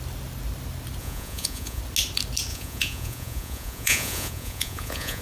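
Small plastic parts of an Academy Phoenix model kit clicking as they are fitted and hooked on by hand: a few sharp clicks and fainter ticks, the loudest about three and a half seconds in.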